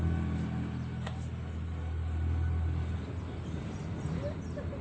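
An engine running with a steady low hum, which stops about three seconds in.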